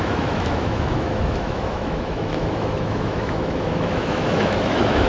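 Small waves washing against jetty rocks, a steady rushing wash, with wind buffeting the microphone.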